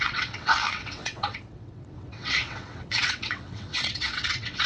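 Crinkling and rustling handling noise in several irregular bursts, each under about a second and a half, with small clicks and short pauses between them.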